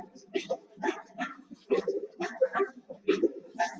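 A voice vocalising continuously in quick, choppy syllables, speech-like but with no words that can be made out.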